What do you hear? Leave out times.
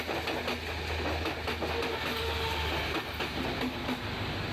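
S13 diesel multiple unit moving through the station under braking: wheels clatter over the rail joints with brief squeals.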